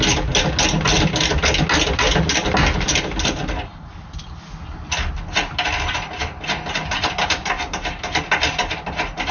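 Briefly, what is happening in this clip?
Socket ratchet turning a 17 mm seat belt anchor bolt.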